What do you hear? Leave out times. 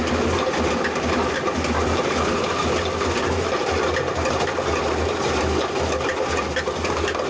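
Automatic plastic-bottle unscrambler running: a steady low machine hum with a dense, irregular clicking of plastic bottles knocking against each other and the guides as they are fed out along the conveyor.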